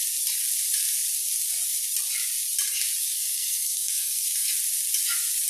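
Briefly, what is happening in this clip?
Diced bell peppers and beans sizzling in butter in a non-stick frying pan while being stirred with a spatula, with a few light taps and scrapes of the spatula on the pan.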